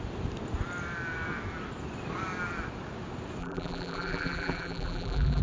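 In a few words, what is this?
bird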